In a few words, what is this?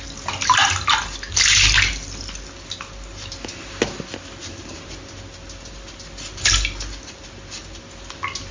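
water splashing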